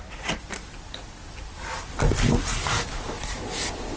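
Tarot cards being handled and laid down on a cloth-covered table: a few light taps, then a louder rustle and scraping of a card slid across the cloth about two seconds in.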